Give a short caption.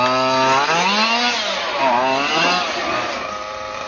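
Small two-stroke engine of a radio-controlled car revving up and down repeatedly, its pitch rising and falling with the throttle.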